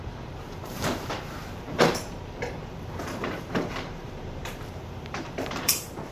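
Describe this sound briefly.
A heavy trailer tarp being pulled and handled on a covered-wagon trailer's frame: irregular rustles, scrapes and knocks.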